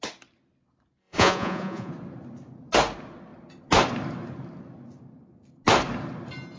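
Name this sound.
gunshot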